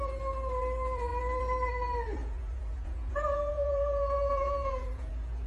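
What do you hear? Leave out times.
A domestic cat yowling, a warning caterwaul at the other cats.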